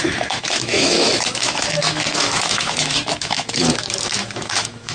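Foil booster pack wrappers crinkling and trading cards being handled, a run of small crackles with a louder rustle about a second in.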